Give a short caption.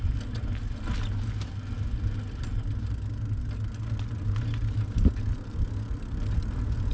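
Wind buffeting the microphone of a camera on a moving bicycle dog trailer, over the rumble of its wheels rolling on asphalt, with scattered knocks and rattles from the trailer.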